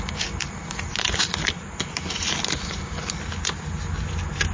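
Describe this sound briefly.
Small plastic zip-lock parts bag crinkling and rustling as it is handled and opened to take out a new brass pinion gear.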